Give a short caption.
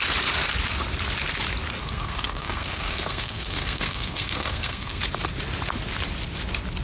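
Labrador puppies scrambling over dry grass and fallen leaves, a continuous crackle and rustle of many small clicks.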